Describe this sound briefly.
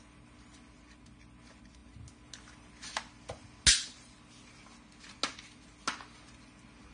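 Scattered sharp clicks and knocks of an IWI X95 rifle's polymer handguard and rail being handled, with the handguard fitted to and taken off the rail.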